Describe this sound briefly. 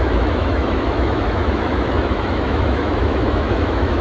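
Flood-swollen rainforest creek rushing steadily over boulders and small falls.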